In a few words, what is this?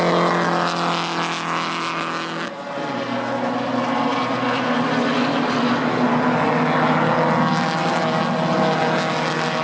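race car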